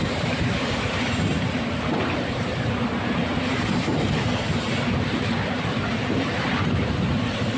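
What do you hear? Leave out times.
Steady low machine-like rumble with a few scattered knocks and scrapes from knives and hands working a large bluefin tuna on a wet concrete floor.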